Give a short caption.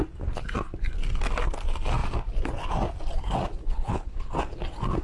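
Hard frozen ice being bitten and crunched, heard close up on a clip-on microphone: a continuous run of rapid, irregular crackly crunches as chunks are chewed.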